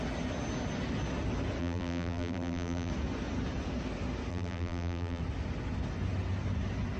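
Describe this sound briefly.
Two coupled EN57 electric multiple units running slowly on a distant track as they brake for a stop, heard as a steady low rumble and hum.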